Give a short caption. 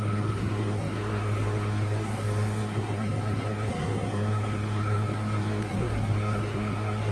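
John Deere 9420 tractor's diesel engine running steadily while pulling the air seeder, heard from inside the cab: an even low drone with a few faint steady whining tones above it.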